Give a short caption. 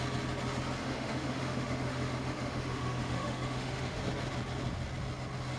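A 1965 Ford Mustang's original inline-six engine idling steadily, heard from over the open engine bay.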